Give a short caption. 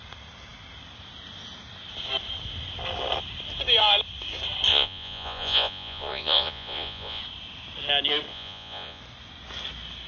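Handheld radio sweeping through stations as a 'spirit box': short chopped fragments of broadcast voices, a few scattered syllables at a time, over steady static hiss and frequent clicks from the sweep.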